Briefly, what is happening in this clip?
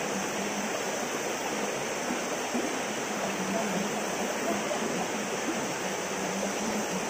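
Steady rushing of river water, an even hiss with no break or change.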